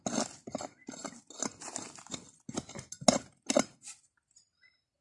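A short-handled hand pick chopping and scraping into dry, stony soil, with quick repeated strikes about three a second that stop about four seconds in.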